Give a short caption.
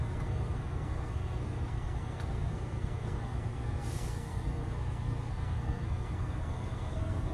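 Steady low rumble of a semi-truck's engine and road noise heard from inside the cab while driving.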